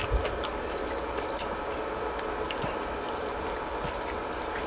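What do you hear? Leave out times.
Light clicks and scrapes of utensils handling food, scattered over a steady low hum. The clicks come thicker.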